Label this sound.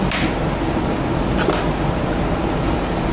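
kitchen utensils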